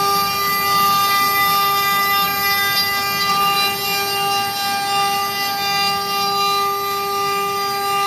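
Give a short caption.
CNC router spindle running at speed with a steady high whine, carving a wooden baluster turning on the machine's rotary axis, with a rough, uneven cutting noise underneath.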